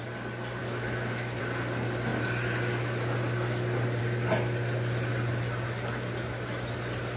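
Steady bubbling and trickling of water in a crocodile enclosure tank, over a constant low hum, with a single small click about four and a half seconds in.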